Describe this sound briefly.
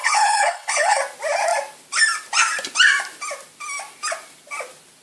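Puppies growling and yipping at each other as they squabble over a food bowl.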